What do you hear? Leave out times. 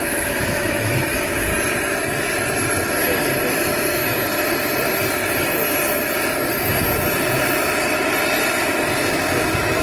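Small gas-turbine engine of an RC helicopter running at idle with its rotor turning: a steady multi-tone whine with a very high note that slowly climbs in pitch.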